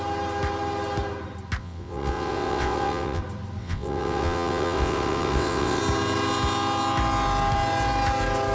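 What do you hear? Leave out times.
A CSX freight diesel locomotive's multi-note air horn sounds a long blast, a shorter one.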